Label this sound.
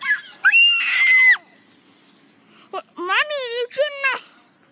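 child voice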